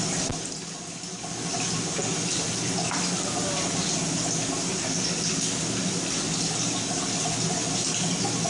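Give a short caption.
A steady rushing noise with a low hum. After a brief cut to silence, several sharp knocks and clinks of dishware on a wooden cutting board follow.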